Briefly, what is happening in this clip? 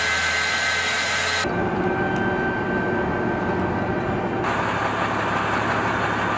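Fighter jet engines running on the ground.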